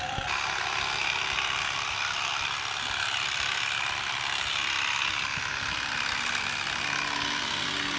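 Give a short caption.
Corded electric animal hair clippers buzzing steadily as they shear a donkey's coat.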